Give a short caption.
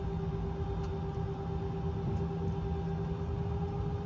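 Airbus A319 jet engines heard from inside the cabin: a steady whine over a low rumble.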